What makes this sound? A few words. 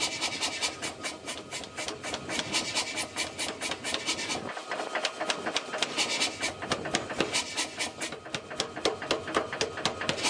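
power hammer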